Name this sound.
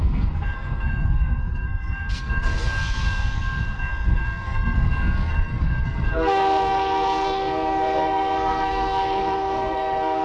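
train horn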